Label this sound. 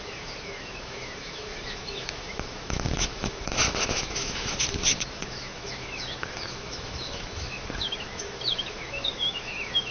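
bird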